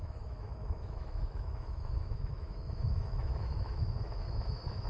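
Riding noise from a Ninebot ES2 electric kick scooter: wind buffeting the microphone and a low rumble from the road, with a thin steady high whine.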